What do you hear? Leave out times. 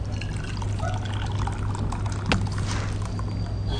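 Thick cooked dal being poured into a glass bowl.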